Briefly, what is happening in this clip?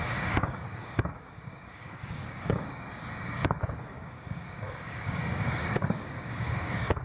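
Aerial fireworks shells bursting one after another: a long, irregular run of booms, at times several close together, over a continuous low rumble between bursts.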